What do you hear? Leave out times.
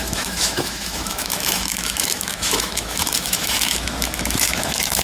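Plastic candy wrappers of Chupa Chups Sour Belt sweets crinkling as a hand rummages through the box of individually wrapped strips.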